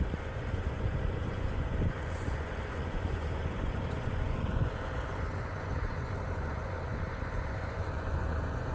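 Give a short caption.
CAT C15 turbo diesel in a Peterbilt 378 crane truck idling steadily.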